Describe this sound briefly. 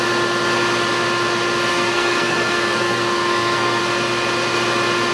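Handheld electric dog grooming brush running steadily as it is worked through a dog's thick coat, a constant motor whine of several steady pitches over a rush of air.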